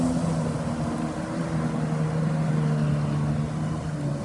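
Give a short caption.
Watercraft engine running, its pitch rising and falling with the throttle.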